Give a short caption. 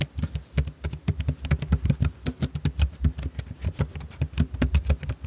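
Fast, continuous typing on a computer keyboard, a rapid stream of key clicks.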